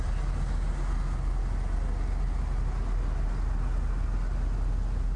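A car being driven on the road: a steady low rumble of engine and tyres with a rushing noise over it.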